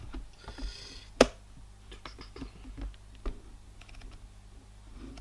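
Irregular clicking and tapping on a computer keyboard, with one sharper click about one and a half seconds in.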